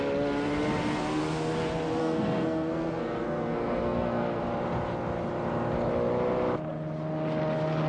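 Glastron GT-150 speedboat engines running at high speed. The steady engine note drifts a little in pitch and changes abruptly about six and a half seconds in.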